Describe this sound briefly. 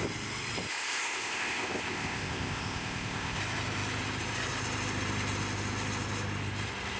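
Caterpillar 320C excavator's six-cylinder diesel engine working under hydraulic load as it digs and swings.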